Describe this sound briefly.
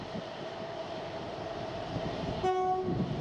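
Colas Rail Class 60 diesel locomotive 60076 approaching and passing with a train of covered steel wagons.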